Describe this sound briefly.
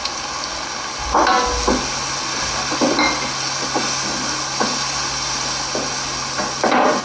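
Onion–tomato masala sizzling in oil in a kadai as it is stirred, the utensil scraping and knocking against the pan a handful of times, one knock ringing briefly. The spice powders are being fried in the oil until well roasted.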